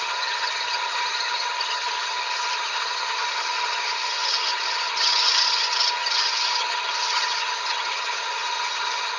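Pencil scratching across sketchbook paper in quick shading strokes, loudest about halfway through, over a steady faint hiss and a thin constant tone.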